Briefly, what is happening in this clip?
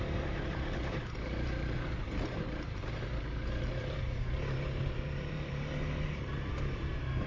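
Honda CRF300L's single-cylinder four-stroke engine running while riding, its pitch rising and falling gently with the throttle over a steady rush of wind and riding noise.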